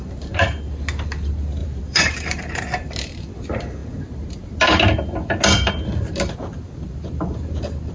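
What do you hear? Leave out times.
Socket wrench tightening an outboard's propeller nut: scattered metallic clicks and clinks.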